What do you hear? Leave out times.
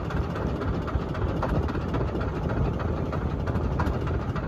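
Boat engine running.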